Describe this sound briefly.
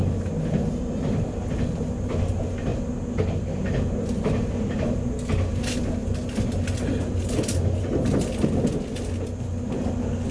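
A 485-series electric train running at speed, heard from inside the passenger cabin: a steady low rumble of wheels on rails.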